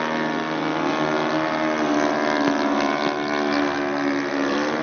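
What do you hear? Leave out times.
Propeller engines of radio-controlled model airplanes droning overhead, more than one at once.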